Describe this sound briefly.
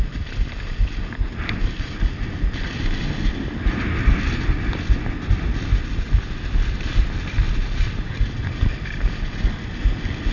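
Skis running over snow, with wind rushing on an action camera's microphone.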